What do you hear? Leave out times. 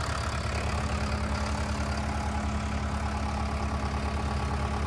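Deutz diesel engine of a pushback tractor's built-in ground power unit running at a steady, unchanging speed, driving its generator, with a constant low hum.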